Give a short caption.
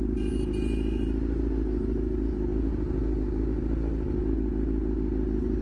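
Kawasaki Z900 inline-four through an SC-Project aftermarket exhaust, heard from the rider's seat. At high revs its note climbs briefly.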